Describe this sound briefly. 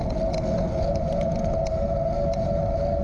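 Steady wind noise on the microphone of a camera moving along a trail at about 10 to 17 mph, with a constant wavering hum underneath.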